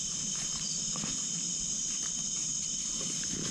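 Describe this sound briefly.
Steady chorus of insects.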